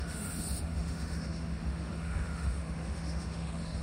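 An insect chirping in short, quick trains of high pulses that come again every second or two, over a steady low hum and rumble.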